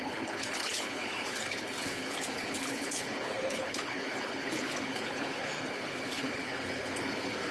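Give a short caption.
Soaked rice sliding from an aluminium bowl into a large pot of boiling water, over a steady hiss from the boiling pot, with a metal spoon scraping and clicking against the bowl a few times.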